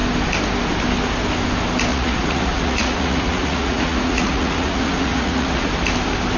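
Computer keyboard keys clicking: about ten scattered keystrokes as short entries are typed, over a steady low hum and background hiss.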